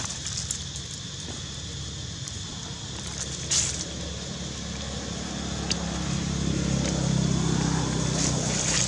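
Outdoor ambience: a steady high drone of insects, with a low motor hum from a passing vehicle that grows louder in the second half. A few short dry crackles, like leaves being disturbed, come through it.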